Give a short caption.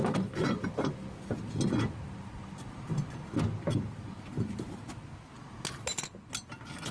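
Irregular metal clinks, knocks and rattles of a ratchet, socket and steel mower blade as the blade is fitted and tightened back onto its spindle under a John Deere Z345R deck. They come in bursts with pauses between.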